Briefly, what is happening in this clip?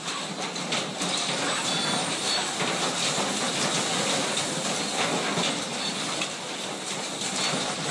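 Automated assembly cell with Fanuc picking robots running: a steady clatter of many small mechanical clicks and rattles from the robots, conveyor and assembly machine as plastic parts are picked and placed.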